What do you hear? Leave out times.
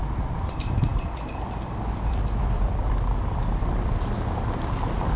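Street traffic.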